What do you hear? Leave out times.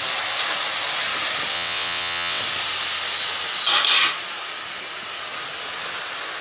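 Milk sizzling as it hits hot ghee and melted sugar in an aluminium kadai, slowly dying down.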